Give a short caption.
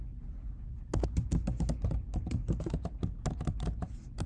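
Typing on a computer keyboard.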